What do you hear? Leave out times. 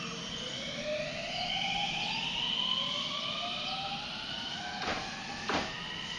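JR West 223 series electric train accelerating away from a station: its inverter and traction motors whine in several tones that climb steadily in pitch as it gathers speed.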